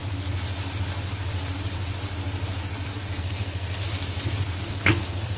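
Rava uttapam frying in oil on a flat griddle (tawa): a steady sizzle with faint crackles over a low hum, and one brief louder sound about five seconds in.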